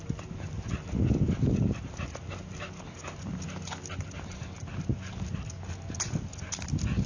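Footsteps and a pit bull's claws tapping on a concrete sidewalk in a walking rhythm, with the dog panting. A brief low rumble about one and a half seconds in.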